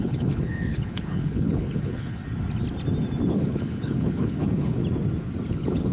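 Wind buffeting the microphone: an uneven low rumble, with faint short chirps and ticks scattered above it.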